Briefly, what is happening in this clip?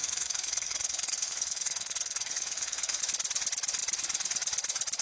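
Small oscillating-cylinder (wobbler) model steam engine running flat out on compressed air: a fast, steady chatter of exhaust puffs over a loud hiss of escaping air.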